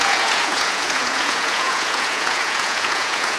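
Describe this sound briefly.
Audience applauding after a dance, slowly fading.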